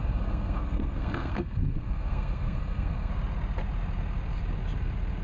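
Ford 6.7-litre Power Stroke V8 turbo-diesel idling with a steady low rumble. About a second in come two clicks and a thump as the truck's door is opened.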